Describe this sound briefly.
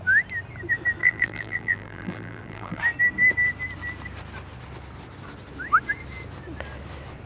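Clear whistling in four short phrases. Each opens with a quick rising note and runs into a string of short repeated notes, or one held note, on the same high pitch.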